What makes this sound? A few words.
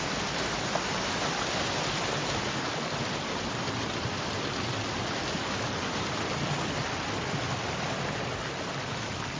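river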